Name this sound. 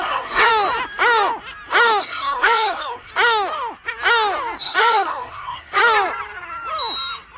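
gull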